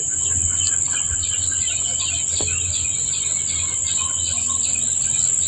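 A steady, high-pitched insect drone, with birds chirping over it in short, quickly repeated notes.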